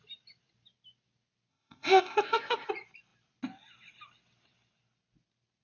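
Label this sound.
laughter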